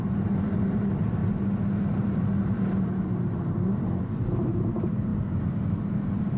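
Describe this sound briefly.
Audi RS3's turbocharged 2.5-litre five-cylinder engine running at a steady pitch on the move.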